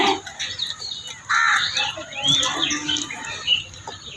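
Birds chirping outdoors: a scatter of short calls and a few quick rising-and-falling whistles, with one louder brief sound about one and a half seconds in.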